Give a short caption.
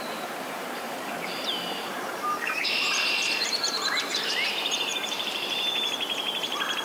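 Several marsh songbirds singing and calling in a spring swamp chorus over a steady background hiss.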